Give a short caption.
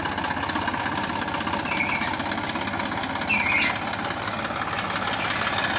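Massey Ferguson 1035 DI tractor's three-cylinder diesel engine running steadily at low speed while it drags a rear-mounted steel clearing bar through a weedy field.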